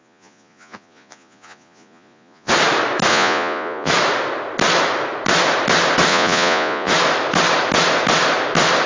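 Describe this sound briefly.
AK-pattern pistol firing from a 75-round drum magazine.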